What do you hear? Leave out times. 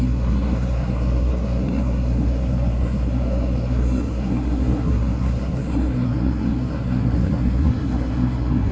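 Volvo EC210D excavator's 4.8-litre Volvo D5E diesel engine running steadily as the hydraulics raise and lower the boom and arm.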